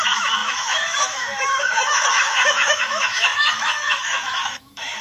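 Laughter, dense and continuous, that cuts out abruptly for a moment near the end.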